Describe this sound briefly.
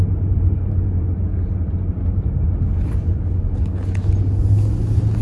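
Cabin sound of a 2001 BMW 740i's 4.4-litre V8 on the move, a low engine drone over steady road rumble.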